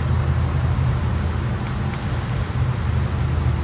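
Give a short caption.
A cricket chorus: a steady, unbroken high-pitched trill, with a low rumble underneath that swells and fades several times.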